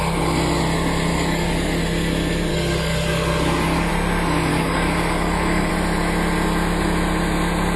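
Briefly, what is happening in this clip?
Compact front-loader tractor's engine running steadily at an even pitch.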